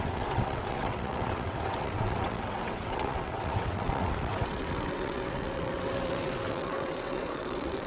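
Bicycle riding on a paved path: steady tyre noise on the asphalt with wind on the microphone. The low rumble eases about halfway through, and a faint steady tone then runs under the noise.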